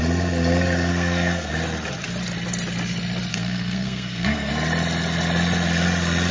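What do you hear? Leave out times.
JCB 3DX backhoe loader's diesel engine running under load, its pitch dropping and climbing back several times.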